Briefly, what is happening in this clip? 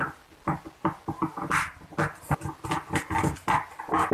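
Screwdriver backing out the screws of a plastic electric drill housing, with the drill body handled: irregular short clicks and scrapes, a few with a brief squeaky edge.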